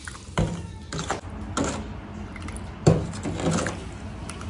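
Metal spoon stirring a thin brine in a stainless steel bowl, scraping and clinking against the sides several times, loudest about three seconds in.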